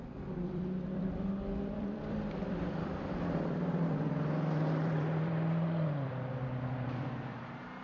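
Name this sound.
car engine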